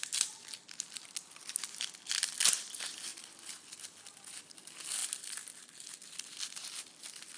Garlic roll and peel
garlic rolling on wood table and peeling
garlic, peel, roll